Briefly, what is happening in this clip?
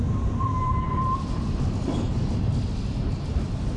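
Vintage double-decker electric tram running along its track, heard from the roof as a steady low rumble with wind on the microphone.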